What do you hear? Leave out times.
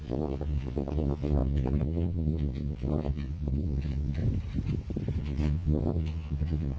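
Wind buffeting the microphone in an irregular low rumble, with faint scattered clicks of a North American porcupine gnawing at a wooden board.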